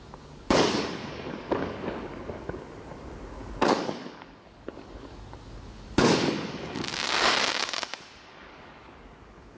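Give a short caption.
World Class Fireworks "Loud & Proud" multi-shot aerial cake firing.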